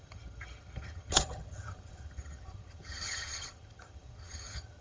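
Thin kite rope rubbing and sliding as it is pulled through a hole in a plastic hydrofoil clamp, in a few short pulls, with one sharp knock about a second in.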